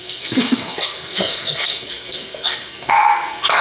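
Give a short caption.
Small dogs barking at play.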